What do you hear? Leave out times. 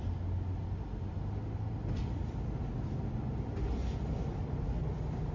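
JR Shikoku KiHa 54 diesel railcar arriving.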